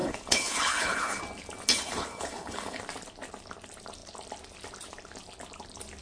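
Chicken pieces simmering in a kadai in the water they have released with salt, a faint bubbling hiss that fades away. Two light clinks come about half a second and two seconds in as the lid is lifted off the pan.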